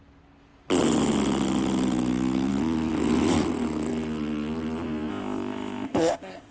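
A long fart with a steady buzzing pitch, lasting about five seconds, then two short higher ones that drop in pitch near the end.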